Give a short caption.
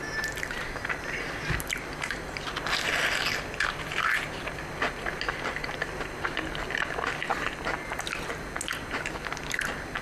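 Close-up eating of a fried aloo samosa: the crisp pastry crunching and crackling under the bites, with chewing in between.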